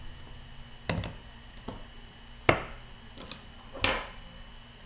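Four light knocks and clicks as hard plastic stamping supplies, clear acrylic stamp blocks and an ink pad case, are set down on the work surface. The sharpest click comes about two and a half seconds in.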